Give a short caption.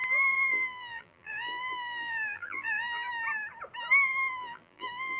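Puppies whining and whimpering while play-fighting.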